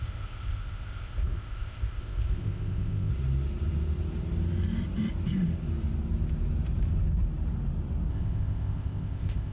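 Car engine and road rumble heard from inside the cabin, growing louder about one and a half seconds in as the car pulls away from a standstill at traffic lights.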